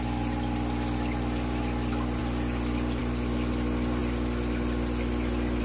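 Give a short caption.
Steady hum of aquarium equipment running, the tank's sump pump and filter, with a high, rapidly pulsing chirp over it.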